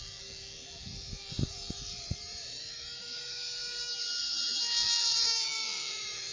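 Tiny Cox .010 glow-plug model airplane engine running flat out: a high-pitched buzzing whine whose pitch and loudness slowly swell and fade as the plane flies around. It is loudest about five seconds in, and a few short knocks come near the start.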